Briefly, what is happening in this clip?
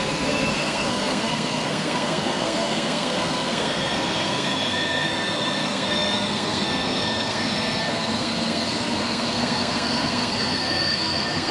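F-35 Lightning II's Pratt & Whitney F135 turbofan engine running.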